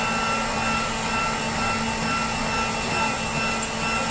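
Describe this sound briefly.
Hot air gun blowing steadily, a rush of air with a constant whine, heating a phone's cracked screen to soften the glass adhesive.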